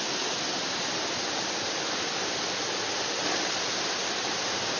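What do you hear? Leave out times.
Waterfall running strong: a steady, even rush of falling water.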